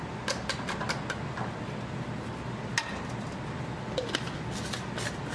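Scattered clicks and knocks of a plastic Magic Bullet blender cup being handled and fitted for grinding, with one sharper knock about halfway through. Under them runs the steady rush of a lab fume hood's exhaust fan.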